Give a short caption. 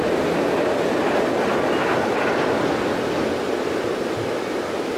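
Freight train of tank wagons rolling away along the track, a steady rumble of wheels on rail that slowly fades.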